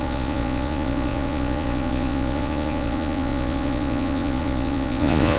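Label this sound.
splitter engine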